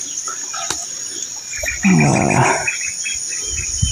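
Steady high-pitched drone of insects in a maize field. About two seconds in, a short low voice-like sound falls in pitch and lasts under a second. A single click comes about a second in.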